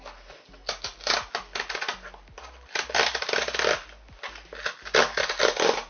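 Cardboard book mailer's easy-open tear strip being pulled, the cardboard ripping in a series of short tears, a little at a time, with a longer tear about three seconds in.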